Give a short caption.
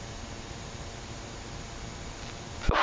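Steady hiss of a light twin airplane's cabin noise heard over the headset intercom. It is an even, unchanging rush with faint steady engine tones beneath.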